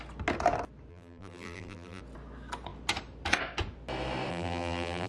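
Nespresso capsule coffee machine being handled: a run of plastic clicks and clatter as the lid and capsule are worked, then sparser clicks. Near the end the machine starts with a steady motor hum that cuts off suddenly.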